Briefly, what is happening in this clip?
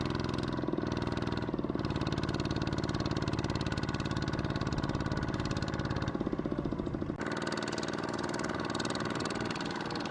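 Single-cylinder diesel engine of a two-wheel walking tractor running steadily under load as it hauls a loaded trailer through wet paddy mud.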